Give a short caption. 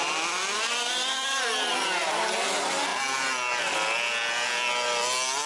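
Several 1/5-scale remote-control 4WD trucks racing, their small petrol two-stroke engines overlapping. Each keeps revving up and dropping back as the trucks accelerate and brake around the track.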